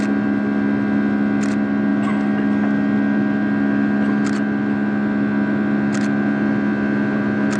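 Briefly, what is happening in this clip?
Cabin noise of a Condor Boeing 757-300, its Rolls-Royce RB211 engines running steadily with a low hum and a higher whine over a rushing noise.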